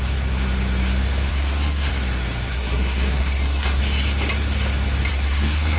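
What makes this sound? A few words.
buggy engine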